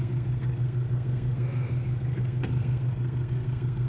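Toyota Hilux pickup's engine running at a steady low idle as the truck creeps backward up a dirt bank, with one sharp click about two and a half seconds in.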